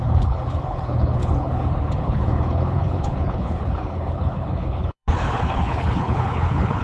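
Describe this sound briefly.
Large truck engine running steadily: a flatbed rollback truck hauling a Dodge M37.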